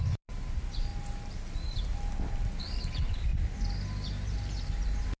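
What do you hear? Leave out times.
Garden ambience: small birds chirping and a low wind rumble on the microphone.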